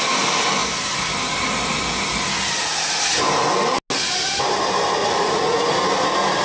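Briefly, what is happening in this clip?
Homemade gas turbine engine running during its first start with a loud, steady rushing hiss.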